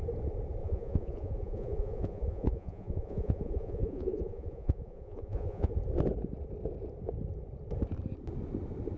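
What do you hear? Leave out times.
Underwater sound picked up by a submerged camera: a steady low rumble with a droning hum, and scattered sharp clicks.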